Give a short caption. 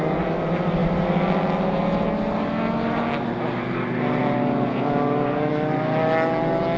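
Several production-based circuit race cars running in a close pack, their engines revving up and down at once through gear changes and corners, with pitches rising and falling over one another as they pass.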